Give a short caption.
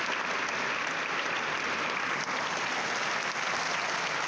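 Large theatre audience applauding: steady, sustained clapping from a full house.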